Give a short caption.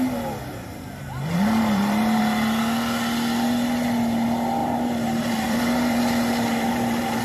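Off-road truck's engine running hard at high revs as it pushes through deep mud and water.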